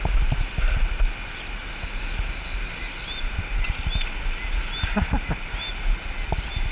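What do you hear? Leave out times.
Riverside ambience through a body-worn camera: wind noise rumbling on the microphone.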